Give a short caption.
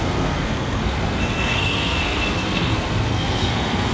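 Steady road traffic of cars and motorcycles passing on a busy multi-lane highway.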